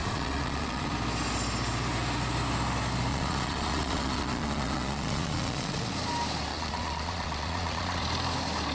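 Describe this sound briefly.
Tractor diesel engine running as the tractor drives.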